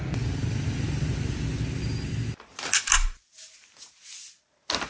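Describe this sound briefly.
Steady low rumble of a moving vehicle with wind, cut off suddenly.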